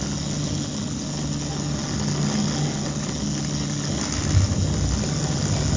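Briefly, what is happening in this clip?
Steady low hiss and faint hum of room tone.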